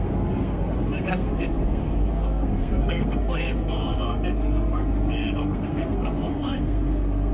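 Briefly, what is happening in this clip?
Steady road and engine rumble inside the cabin of a moving car on the highway.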